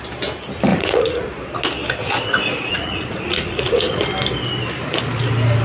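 Close-miked eating sounds: wet chewing with irregular lip smacks and mouth clicks from a mouthful of fried katla fish eaten by hand.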